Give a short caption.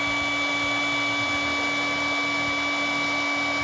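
Handheld hair dryer running steadily, a rush of air with a steady whine over it, blowing on an action figure's plastic head and kick pad to soften the plastic.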